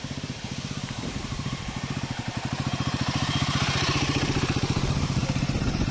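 Motorcycle engine running at low revs as it climbs a muddy trail and passes close by, getting louder about halfway through, with a hiss as it goes past.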